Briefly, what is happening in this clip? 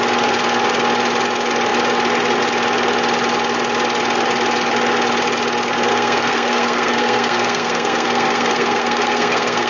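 8mm film projector running: a steady motor hum with the whirring clatter of the film mechanism, unchanging throughout.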